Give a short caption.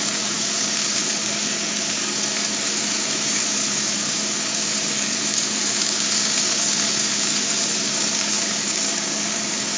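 Pieces of beef steak sizzling in a frying pan as they are turned with metal tongs, with a few sharp clicks of the utensils against the pan.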